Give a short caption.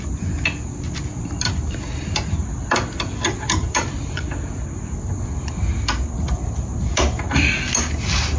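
Hand tools clicking and tapping against the metal rear wheel hub of an ATV: irregular sharp metallic clicks.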